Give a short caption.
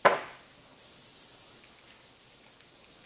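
Light handling noises on a tabletop as a screwdriver and small screws are picked up: a few soft knocks and a rustle.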